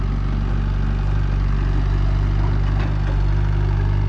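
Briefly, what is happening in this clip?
Kobelco Yutani hydraulic excavator's diesel engine running steadily under load.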